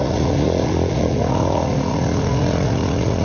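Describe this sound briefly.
ATV engine running hard and revving, its pitch rising and falling as the throttle is worked, while the quad churns through river water with its tyres throwing up splashing spray.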